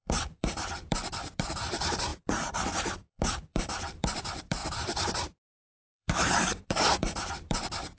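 Chalk scratching on a chalkboard in a rapid series of short writing strokes, with a pause of nearly a second about two-thirds of the way through.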